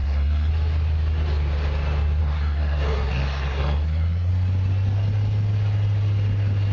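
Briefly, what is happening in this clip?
Engine of a modified four-wheel-drive rock crawler working under load as it climbs a rock ledge.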